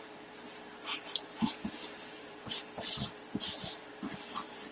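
Marker pen writing on a cardboard box: a series of short scratchy squeaking strokes, mostly from about two seconds in.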